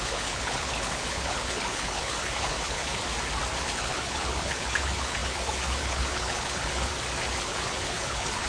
Walking Holme Holme Mill
The river as it passes the mill.